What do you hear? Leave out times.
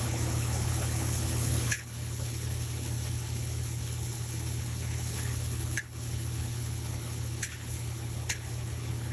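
Steady, loud low machine hum at a wok stove while noodles are stir-fried, with a few sharp clicks of a metal spatula against the wok.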